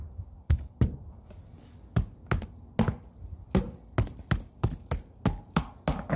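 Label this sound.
tool tapping wood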